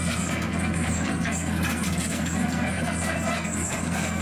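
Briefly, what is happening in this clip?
Komatsu D41PX crawler bulldozer's diesel engine running steadily under load as it pushes rock, with a continuous clatter from its steel tracks and the stone.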